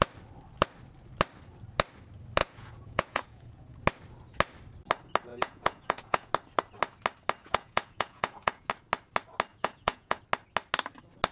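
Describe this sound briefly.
Hand hammer striking red-hot steel on a small iron stake anvil, forging a hook prong.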